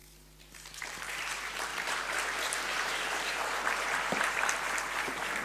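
A seated audience applauding. The clapping starts about half a second in after a brief hush, then holds steady.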